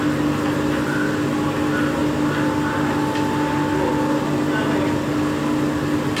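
Steady mechanical hum with a held tone in it, and a single sharp click near the end.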